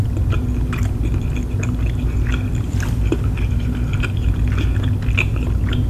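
Close-miked chewing of tender braised oxtail meat, with small wet clicks and smacks at irregular intervals, over a low steady hum.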